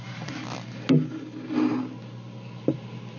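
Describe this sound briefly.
Handling noise as a camera phone is pushed in among the plants and décor of a terrarium: soft rustles and light knocks.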